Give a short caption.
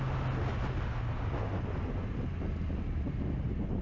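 Alfa Romeo Spider driving down a mountain road: steady wind buffeting the microphone over road noise, with the engine's low note coming through and rising in pitch a couple of times as the car picks up speed.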